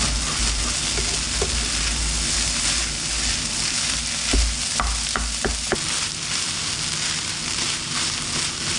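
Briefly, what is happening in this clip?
Nasi goreng sizzling in a pan as a spatula stirs and tosses the rice, vegetables and egg, with frequent sharp clicks and scrapes of the spatula against the pan.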